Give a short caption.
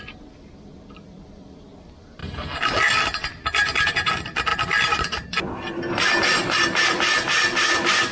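Corrosion being scraped out of an alloy wheel's valve-stem hole: faint scratching.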